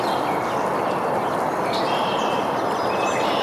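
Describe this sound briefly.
Shallow river flowing over a stony bed, a steady rush of water.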